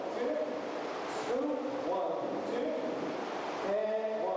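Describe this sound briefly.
Voices going on almost without a break, with a roomy echo.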